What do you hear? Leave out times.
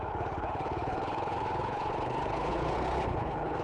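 Honda Tornado 250's single-cylinder four-stroke engine running under way, heard close up from a camera mounted low on the motorcycle by the footpeg. Loud and steady, with small rises and falls in engine speed.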